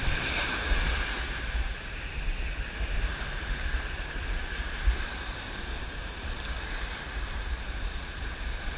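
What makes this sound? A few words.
wind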